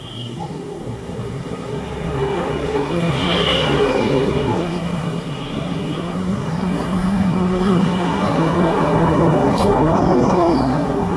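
A road vehicle passing outside, its engine and tyre noise building over several seconds and easing off near the end, with birds chirping.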